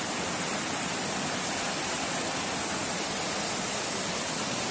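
Fast mountain stream rushing and cascading over boulders in white water, a loud steady rush.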